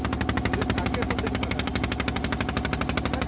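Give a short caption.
Diesel engine of a wooden river motor boat (bhutbhuti) running steadily at cruising speed, a loud rapid even chug that does not change.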